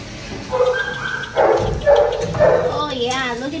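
Dog barking and yipping: several short barks about half a second apart.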